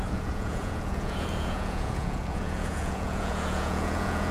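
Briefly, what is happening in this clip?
TVS Ntorq scooter's single-cylinder engine running steadily under way, mixed with wind rush on the microphone and traffic, on a rain-wet road.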